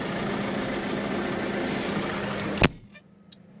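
Tractor engine running, heard from inside the cab as a steady drone with a low hum. Nearly three seconds in it cuts off abruptly with a sharp click, leaving the cab much quieter.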